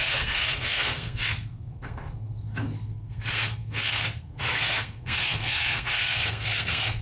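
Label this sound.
scrubbing brush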